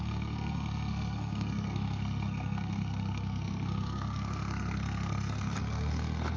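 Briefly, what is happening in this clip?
Diesel farm tractor engine running steadily under load as it pulls a seed planter, with a faint whine above the engine note.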